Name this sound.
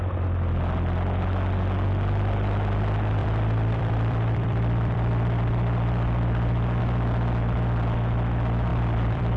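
tractor engine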